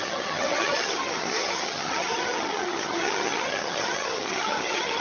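Several 1/8-scale nitro RC buggies' small two-stroke glow engines racing, their overlapping high whines rising and falling as the cars accelerate and brake.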